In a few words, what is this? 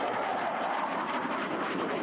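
jet engine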